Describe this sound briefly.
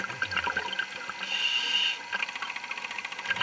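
Scuba diver breathing through a regulator underwater.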